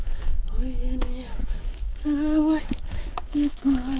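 A person's voice humming a slow tune in short held notes, a few at slightly different pitches about a second apart. There is a single sharp click about a second in, over a low steady rumble.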